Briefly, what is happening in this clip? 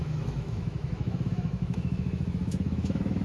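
A small engine running steadily close by, a low pulsing hum, with a few light metallic clicks of tongs against the steamer tray.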